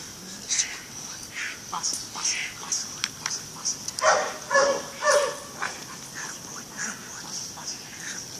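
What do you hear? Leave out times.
A dog vocalising during protection bite work against a decoy.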